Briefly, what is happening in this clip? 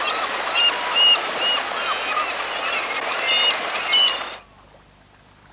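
Gulls calling again and again over a rushing river.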